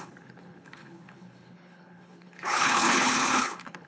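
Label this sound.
sewing machine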